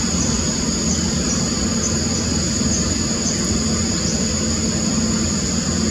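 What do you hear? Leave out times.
Insects droning steadily at a high pitch.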